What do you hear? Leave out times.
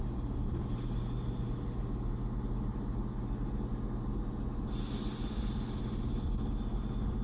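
CrossCountry Class 170 Turbostar diesel multiple unit standing at the platform, its underfloor diesel engines idling with a steady hum.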